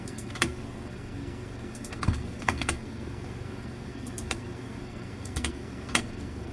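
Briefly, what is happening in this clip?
Computer keyboard keys clicking irregularly, about a dozen scattered presses, over a steady low hum.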